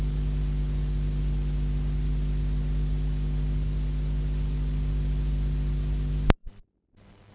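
Steady electrical mains hum with hiss on the recording, cut off by a sharp click about six seconds in. A loud, very low thump follows the click and fades away.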